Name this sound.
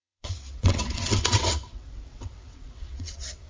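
coffee grinder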